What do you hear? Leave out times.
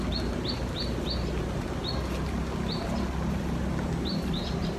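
A small bird chirping.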